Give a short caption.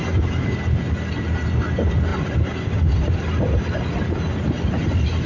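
Motorcycle riding at road speed: a steady low rumble of engine and rushing air.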